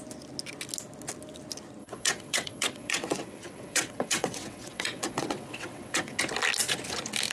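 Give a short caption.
Slime being poked, pressed and stirred, giving quick runs of sticky clicks, pops and crackles.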